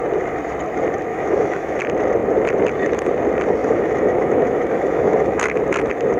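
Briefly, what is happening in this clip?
Steady wind and tyre noise of a bicycle riding on a wet street, heard through a bike-mounted camera, with frequent short sharp ticks scattered throughout.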